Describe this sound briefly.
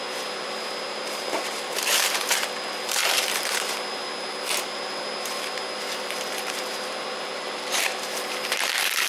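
A plastic mailer bag being cut and torn open by hand, crinkling and crackling in irregular bursts.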